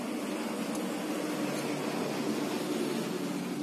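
Steady mechanical drone with a low hum.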